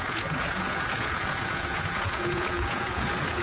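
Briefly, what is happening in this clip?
Yamaha R15 V4's 155 cc single-cylinder engine pulling hard at full throttle.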